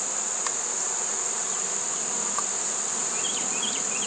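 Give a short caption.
Honeybees of a large, opened wall colony buzzing steadily, under a constant high-pitched whine.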